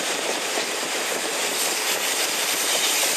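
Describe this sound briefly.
Steady running noise of a train's wheels on the rails, heard from inside a passenger coach of a steam-hauled train.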